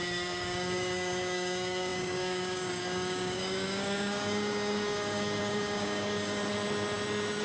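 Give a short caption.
OS .61 FSR two-stroke glow engine running steadily at high speed.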